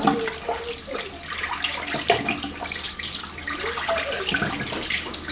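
Tap running into a sink with water splashed by hand over the head to rinse it, an uneven stream of splashing.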